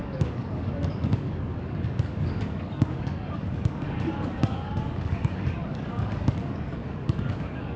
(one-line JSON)
{"title": "垂葉榕道, National Taiwan University - Chirp and Basketball Sound", "date": "2016-03-04 15:47:00", "description": "Chirp and Basketball Sound, Bicycle sound\nZoom H2n MS+XY", "latitude": "25.02", "longitude": "121.54", "altitude": "12", "timezone": "Asia/Taipei"}